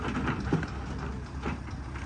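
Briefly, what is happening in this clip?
Case crawler excavator's diesel engine running steadily, with a few short knocks and clanks over it.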